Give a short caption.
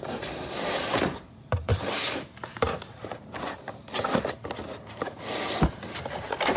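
Cardboard phone box being unpacked by hand: the plastic insert tray and phone rubbing and scraping against the box.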